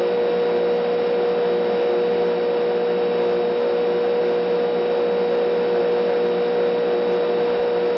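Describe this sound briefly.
Battery charger on its engine-start setting giving a loud, steady electrical hum as it drives electrolysis in a jar of water.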